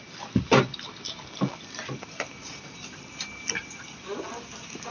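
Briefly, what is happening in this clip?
Jawarandu goats feeding at a wooden trough: many small crunches and rustles as they pull and chew cut grass.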